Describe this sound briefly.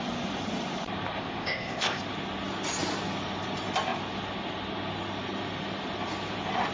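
Steady electric hum of a vertical cardboard baler's motor running, with a few sharp clicks and knocks from the ties handled against the steel frame while a compressed cardboard bale is tied off by hand.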